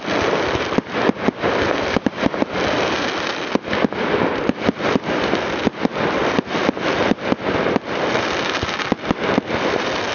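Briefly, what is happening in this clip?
Aerial fireworks display: shells launching and bursting in quick succession, sharp bangs over a continuous hiss and crackle.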